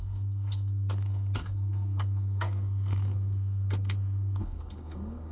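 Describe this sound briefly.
Bell 206 helicopter's turboshaft engine being started.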